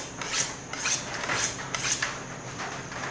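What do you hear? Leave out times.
A butcher's knife honed against a sharpening steel.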